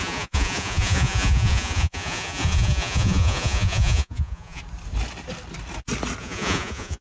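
Plastic sheeting rustling and crinkling as it is handled and pulled, with wind buffeting the microphone in low rumbles. The sound breaks off abruptly several times.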